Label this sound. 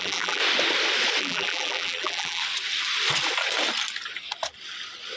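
dishes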